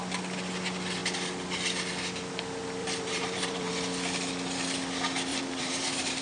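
Soft handling of plastic paint cups while acrylic paint is layered into a cup: light rubbing with a few small taps, over a faint steady hum.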